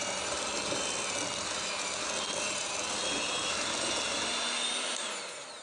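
Electric hand mixer running steadily with its beaters in a stainless steel bowl of creamed butter and sugar. A click comes about four and a half seconds in, then the motor winds down and stops near the end.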